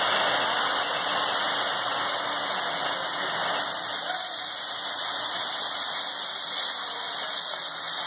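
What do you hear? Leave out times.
Air casters under a yacht hull hissing steadily as compressed air escapes beneath them, floating the boat while it is pushed across the floor.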